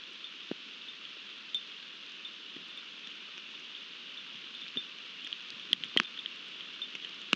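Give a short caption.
Steady rain, an even hiss with scattered sharp ticks of drops landing close by.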